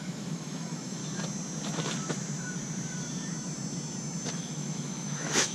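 Insects droning steadily at a high pitch, with a few faint clicks scattered through and one sharper tick near the end.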